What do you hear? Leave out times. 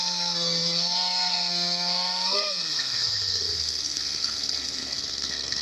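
Ryobi chainsaw with a 16-inch bar cutting through a log at a steady high speed.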